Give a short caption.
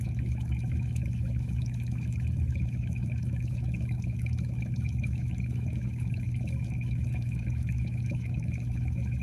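Steady low hum and water noise heard underwater in a home koi pond, unchanging throughout.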